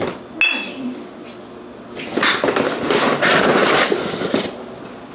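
A sharp click about half a second in, then about two seconds of scratchy rubbing and small knocks: a dry-erase marker writing on a small whiteboard held close to the table.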